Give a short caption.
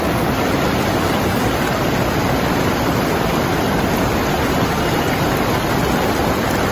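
Lidder river gushing over boulders in shallow rapids: a steady, unbroken rush of white water.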